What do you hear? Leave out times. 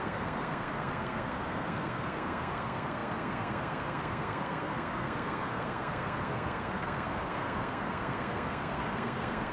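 Heavy rain falling in a steady, even hiss.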